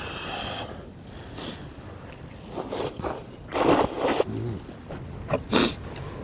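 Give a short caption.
A person slurping and eating hot curry udon noodles: several short, noisy slurps.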